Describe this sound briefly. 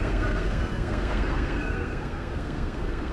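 City street traffic on a tram route: a steady low rumble of passing cars and trams, with faint whines that slide slowly in pitch.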